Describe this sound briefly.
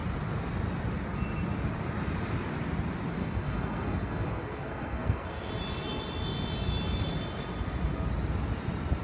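Steady city street traffic noise: cars and other vehicles running past in a continuous low rumble.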